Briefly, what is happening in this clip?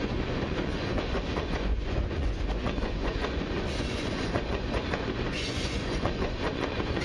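Freight train of tank cars and hoppers rolling steadily past at close range, the steel wheels clicking over rail joints in a continuous clickety-clack over a low rumble.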